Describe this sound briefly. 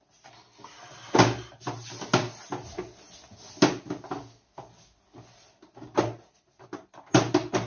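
Top cover of a Sony VAIO VGX-XL301 desktop case being handled, lowered onto the chassis and pressed into place: irregular clattering, scraping and knocking.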